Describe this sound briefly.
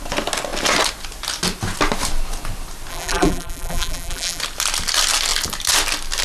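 Foil trading-card pack wrapper crinkling and tearing as it is opened by hand: irregular crackles, with a few sharper snaps.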